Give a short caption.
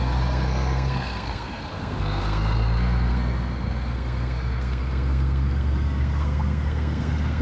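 Kenworth W900 semi tractor's diesel engine pulling a trailer away under load.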